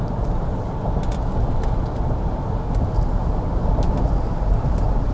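Steady low engine and road rumble heard from inside a moving vehicle on the highway, with a few faint light ticks here and there.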